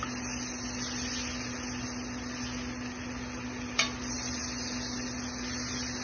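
Chicken strips frying in a stainless steel skillet, a low sizzle under a steady electrical hum, as they are turned with a metal spatula. A single sharp tap about three and a half seconds in.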